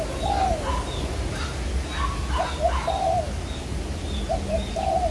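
Spotted dove cooing: three short rolling coo phrases, about two seconds apart.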